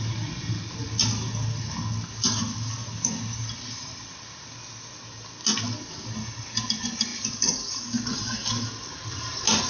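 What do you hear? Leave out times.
Batter-coated tapioca strips deep-frying in hot oil in a kadai: a steady sizzle, with a wire spider strainer clinking sharply against the pan several times as the pieces are moved.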